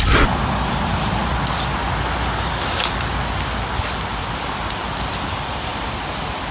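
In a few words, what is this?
insect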